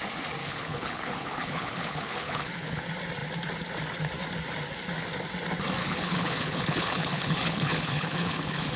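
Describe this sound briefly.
Water of a small stream running steadily over stones as eggplants, peppers and tomatoes are tipped in and rinsed.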